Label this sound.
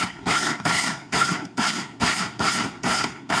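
food processor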